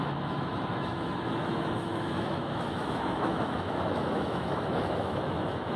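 São Paulo Metro train standing at a station platform, its onboard equipment running with a loud, steady noise and a few faint hums. The doors close partway through.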